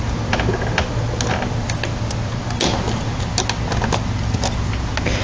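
Small irregular clicks and light scraping of a steel lock pick and tension wrench working the pins inside a brass pin-tumbler deadbolt cylinder, with one sharper click about two and a half seconds in.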